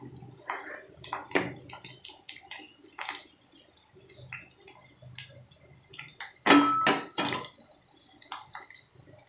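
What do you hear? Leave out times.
Onions and oil sizzling in an aluminium kadai, with occasional spatula clicks.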